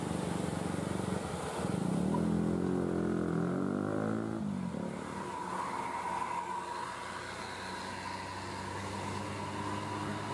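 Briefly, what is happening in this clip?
Diesel engines of loaded light dump trucks and other traffic running up a steep grade, with steady engine and road noise.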